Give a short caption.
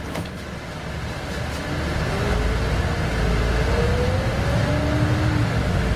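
Cabin sound of a LiAZ 5292.22 city bus pulling away from a stop.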